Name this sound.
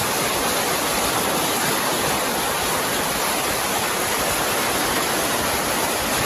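waterfall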